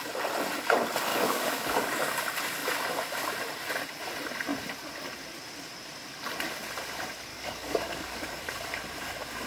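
Water splashing as two people wade through a shallow, rocky stream, over the stream's steady flow; the splashing grows fainter over the second half.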